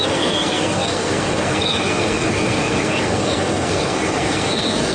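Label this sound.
birds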